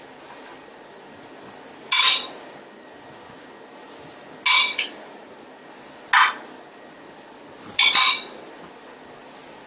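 Metal spoon clinking against a white serving plate as corn kernels are spooned onto a salad: four short clinks about two seconds apart, the last one a quick double tap.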